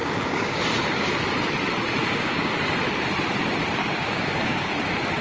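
Floodwater rushing down a flooded street in a steady, even rush.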